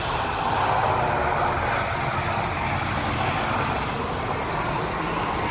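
Steady distant engine drone, swelling about half a second in and then slowly easing off.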